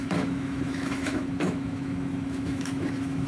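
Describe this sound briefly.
Sheet of paper being peeled off a tray of marbling size, with light paper rustles and a few sharp clicks as it is handled.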